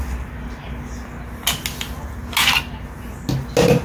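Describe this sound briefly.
Colt Series 70 .45 pistol being cleared by hand: a series of sharp metal clicks and clacks as the magazine comes out and the slide is locked back and let forward, with a duller knock as the magazine is set on the table. About five separate clicks.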